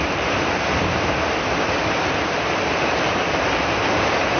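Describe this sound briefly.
Steady rain shower, an even hiss of rainfall that holds at the same strength throughout.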